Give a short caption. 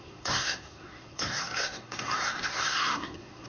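A metal spoon stirring and scraping in a stainless steel saucepan of oatmeal: rasping strokes with sharp clinks against the pot.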